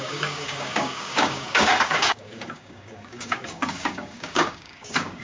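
Wooden handloom being worked: its moving wooden parts knock and clatter in irregular strokes. The loudest burst of clatter comes about one and a half seconds in, with single sharper knocks through the rest.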